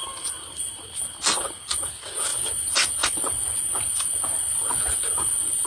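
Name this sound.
insects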